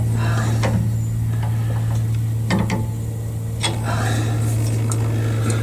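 A few sharp clicks and knocks as a wooden blank is handled and seated into the metal dovetail jaws of a lathe chuck, over a steady low hum.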